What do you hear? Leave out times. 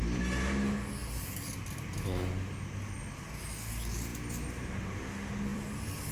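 Motor vehicle traffic passing.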